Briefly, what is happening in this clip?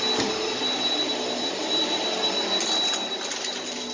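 Upright bagless vacuum cleaner running over carpet.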